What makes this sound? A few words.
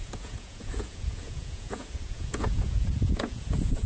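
plastic jar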